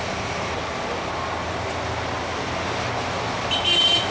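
Steady engine hum and road noise inside a moving city bus. A brief, loud, high-pitched squeal cuts in about four seconds in.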